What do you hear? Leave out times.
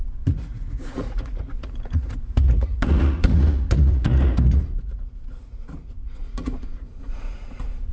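Plastic interior trim panel being pushed and knocked into place by hand so its plastic clips seat in their holes: a run of irregular knocks and clicks, with three heavier stretches of repeated thumping.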